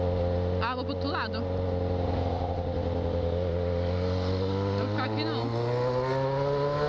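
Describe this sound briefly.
Yamaha XJ6's 600 cc inline-four engine heard from the rider's seat, through an exhaust run without its baffle.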